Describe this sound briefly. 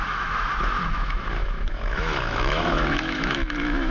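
Motocross bike engine heard close up from on board, revving up and dropping back again and again as the rider works the throttle and gears around the track, with scattered sharp knocks.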